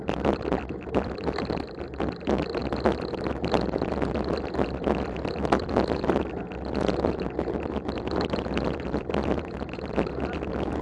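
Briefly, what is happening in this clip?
Mountain bike ridden along a snow-covered trail: a continuous rumbling rattle of the bike and tyres over the snowy ground, with frequent small knocks and clatters.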